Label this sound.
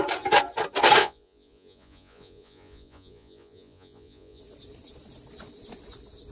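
wheel work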